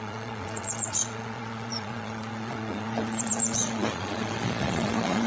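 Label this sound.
dump truck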